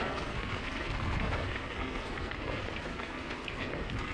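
Mountain-bike tyres rolling over a loose gravel trail: a steady crunching hiss with many small stone clicks and rattles.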